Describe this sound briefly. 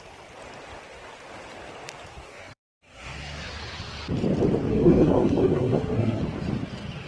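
Wind buffeting the phone's microphone out on open dunes.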